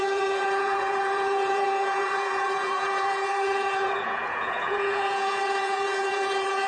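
Locomotive horn sounding a long steady blast, breaking off briefly about three and a half seconds in, then sounding a second long blast.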